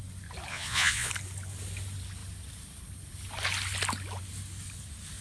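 Water splashing and sloshing in three short bursts, about half a second in, around three and a half seconds in and again near the end, over a steady low hum.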